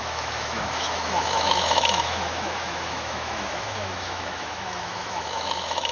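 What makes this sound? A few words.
snoring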